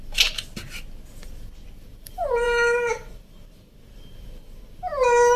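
A cat meowing twice, two drawn-out meows about two and a half seconds apart, each rising at the start and then holding its pitch. A short sharp rustle comes just before them.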